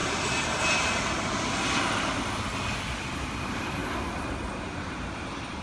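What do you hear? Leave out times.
Jet airliner's engines spooling up on the runway.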